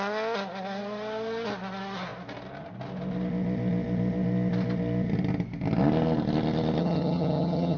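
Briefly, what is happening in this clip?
Two World Rally Cars doing launch-control starts one after the other: a Toyota Yaris WRC.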